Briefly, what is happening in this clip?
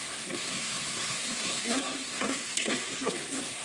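Chopped carrots, potatoes and onion sizzling with a steady hiss in a metal pot.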